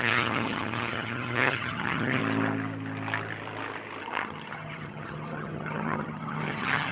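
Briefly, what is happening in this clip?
A World War II single-engine fighter's V-12 piston engine and propeller flying aerobatics overhead.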